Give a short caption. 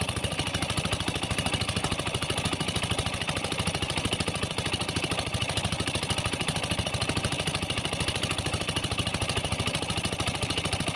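Engine of the mine's water pump running steadily at constant speed, feeding high-pressure water jets that hiss as they blast the sand walls of the pit.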